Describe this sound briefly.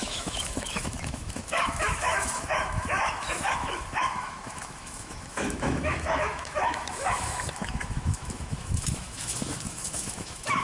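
Hoofbeats of a horse cantering on dry, hard ground, while a dog barks in five or six separate bouts.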